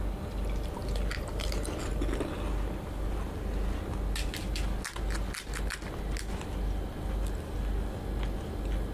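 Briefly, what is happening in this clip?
Crisp fried fuchka (panipuri) shells crackling as they are cracked open with the fingertips for filling.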